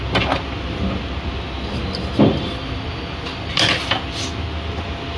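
Small plastic-and-metal clicks and knocks as a phone's circuit board and housing are handled on a bench, the loudest click about three and a half seconds in, over a steady low hum.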